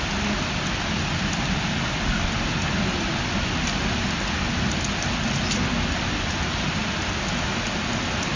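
Steady rain falling, with scattered sharp ticks of individual drops hitting nearby.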